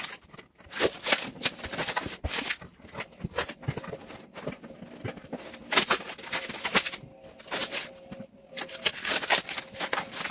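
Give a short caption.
Scattered light clicks and taps at an irregular pace, with a faint steady tone behind them in places.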